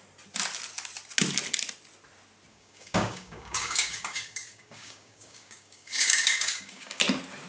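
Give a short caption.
Kitchen handling noise: irregular knocks, clatters and scrapes of a plastic measuring scoop, a plastic storage container and its lid, and dishes at the counter.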